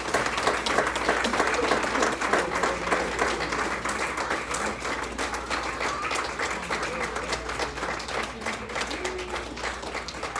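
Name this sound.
audience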